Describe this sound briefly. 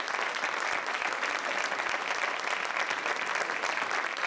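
Audience applauding: steady, dense clapping.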